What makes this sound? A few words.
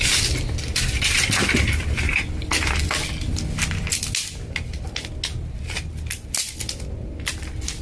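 breaking sticks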